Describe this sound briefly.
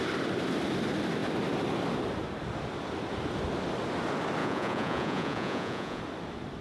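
Ocean surf breaking on a beach, rising and falling in about three long surges of wash, with wind on the microphone.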